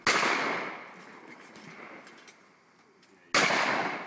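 Shotgun fired twice at clay targets, about three seconds apart. Each shot is a sharp blast with a fading echo.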